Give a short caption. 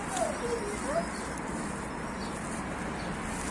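Steady outdoor background noise.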